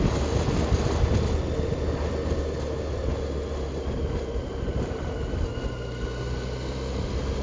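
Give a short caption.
Motorcycle engine heard from a camera mounted on the bike: it runs at a low, steady speed.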